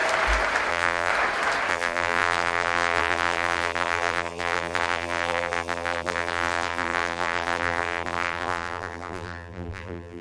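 Audience applauding, the clapping fading away about eight and a half seconds in.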